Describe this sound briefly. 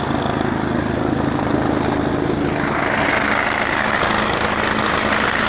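Air-ambulance helicopter hovering low overhead.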